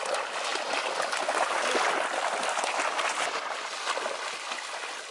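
Shallow floodwater sloshing and splashing as hunters wade through it in waders, a steady run of small splashes that stops abruptly at the very end.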